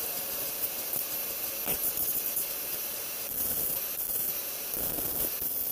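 Wire-feed welder laying short tack welds on a steel strut-channel frame: four bursts of welding arc, each about half a second long, in the second half. A few light clicks come about two seconds in.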